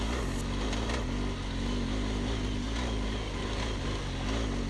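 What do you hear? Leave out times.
BMW R1200GS boxer-twin engine running at low, steady revs as the motorcycle climbs a rocky trail, with wind noise and the odd tick of gravel under the tyres.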